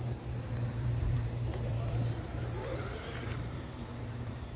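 Traxxas Maxx radio-controlled monster truck driving across grass, its electric motor running with a pitch that rises and falls with the throttle, over a steady low hum.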